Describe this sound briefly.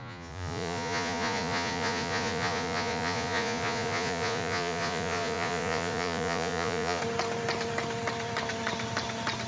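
Baum 714XLT air-feed paper folder starting up and running.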